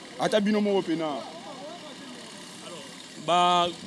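Men's speech over steady busy-street background noise, with a lull in the middle; near the end one steady voiced note held for about half a second.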